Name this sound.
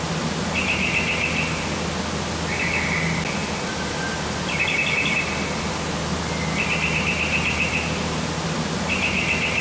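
animal call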